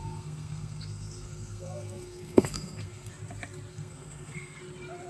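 Honeybees buzzing steadily around their opened nest, with a single sharp click a little under halfway through.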